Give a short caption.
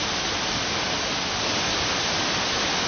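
Water jetting from a concrete dam's discharge outlets and crashing into the spray pool below, a steady rushing roar of falling water and spray.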